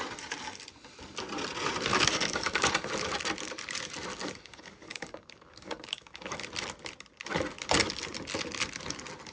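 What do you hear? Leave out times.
Figure packaging being handled: a plastic blister tray and cardboard crinkling, rustling and clicking irregularly.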